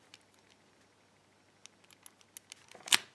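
Letter-combination padlock being worked by hand: a few faint clicks from its wheels, then one sharp, loud metallic click about three-quarters of the way through as the shackle is pulled open on the right code.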